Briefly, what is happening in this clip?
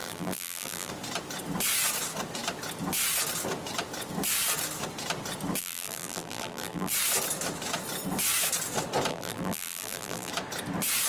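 Automated fork-making press with a pneumatic feeder cycling over and over.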